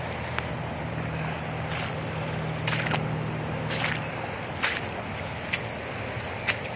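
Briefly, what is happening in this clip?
Steady rushing of the flood-swollen Russian River.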